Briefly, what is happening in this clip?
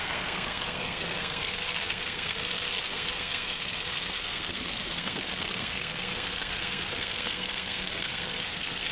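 Rain on a moving car, over the steady drone of its engine and tyres on the road.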